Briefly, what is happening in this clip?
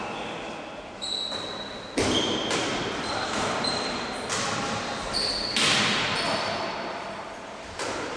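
Volleyball rally in a gym hall: the ball is struck several times, each hit a sharp smack that echoes around the hall. Between the hits come voices calling out and short high squeaks of sneakers on the court floor.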